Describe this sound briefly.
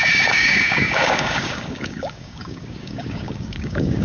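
Water splashing and dripping as a dog wades in a shallow river.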